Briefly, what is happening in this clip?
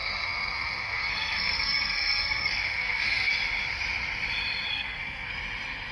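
Model Union Pacific 'Big Blow' gas turbine locomotive's DCC sound decoder playing a steady turbine whine through the model's small speaker as it runs.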